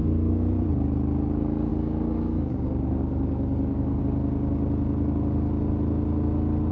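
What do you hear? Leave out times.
Honda X-ADV 750's parallel-twin engine under way, its note sinking slowly and steadily.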